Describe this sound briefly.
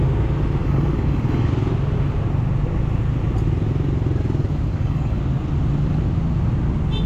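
Yamaha motor scooter riding in dense city traffic: a steady low engine and road rumble under a continuous wash of surrounding traffic noise.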